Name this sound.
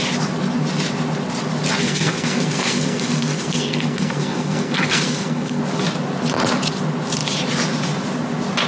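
paper rustling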